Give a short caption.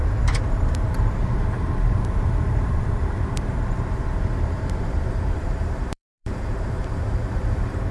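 Steady low road and engine rumble inside a moving car's cabin.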